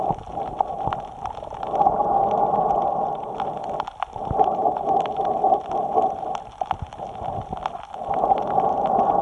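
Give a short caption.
A snorkeler breathing in and out through the snorkel tube, picked up by a camera mounted on the snorkel.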